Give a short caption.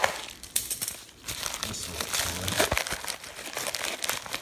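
Clear plastic packaging bag crinkling as it is handled, with many short sharp crackles.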